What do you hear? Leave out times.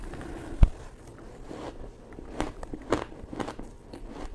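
Close-miked biting and chewing of spoonfuls of squeaky freezer frost topped with buckwheat: a quick, irregular run of sharp crunches.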